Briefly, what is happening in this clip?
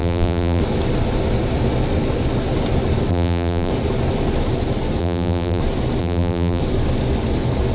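Steady low drone of a semi truck's diesel engine and tyres rolling on a snow-packed highway, heard from inside the cab at cruising speed.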